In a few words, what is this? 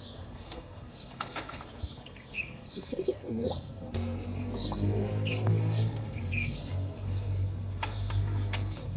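pigeon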